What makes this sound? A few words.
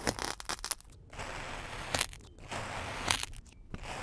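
kinetic sand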